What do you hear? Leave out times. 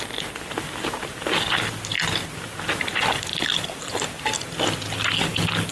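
Close-miked eating of mie goreng instant fried noodles.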